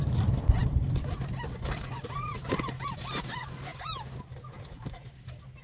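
Six-day-old newborn kittens mewing: a quick run of short, high, arched squeaks, strongest between about two and four seconds in, over a low hum and faint rustling that fade away toward the end.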